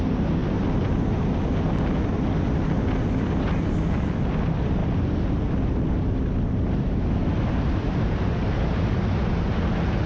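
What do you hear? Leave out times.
Powerboat running at speed: a steady engine drone under heavy wind noise on the microphone and water rushing past the hull. The wind noise eases briefly a few times.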